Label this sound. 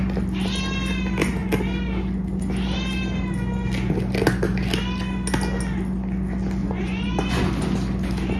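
cat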